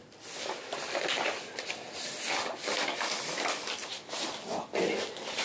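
Plastic flooring underlayment sheet rustling and crinkling as it is handled and smoothed on the floor, in a run of irregular swishes.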